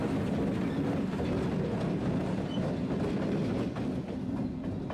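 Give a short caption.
A string of diesel-electric locomotives, with no cars behind them, rolling past.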